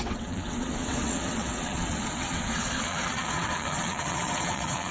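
Outdoor tap turned on with a click, then water running from a garden hose into a plastic watering can, a steady rush that grows slightly louder as the can fills.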